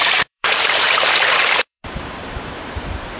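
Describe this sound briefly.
Small mountain stream trickling and splashing over mossy rocks, a steady hiss of running water, cut into several short pieces with brief silences between.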